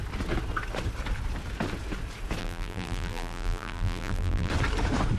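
Mountain bike riding a dirt trail: tyres rumbling and the bike rattling and clicking over bumps, with a steady low wind rumble on the microphone.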